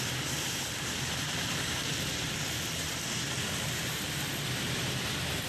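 Gas wok burner burning under a large wok of crabs frying in oil, a steady rushing noise with sizzling.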